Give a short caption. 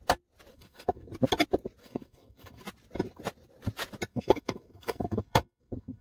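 Irregular sharp metal knocks and taps from forcing a small engine's flywheel off its crankshaft.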